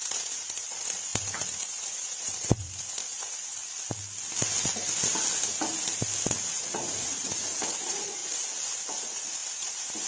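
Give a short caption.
Chopped onions sizzling in hot oil with curry leaves in a nonstick kadhai. A wooden spatula stirs them, scraping and tapping against the pan now and then.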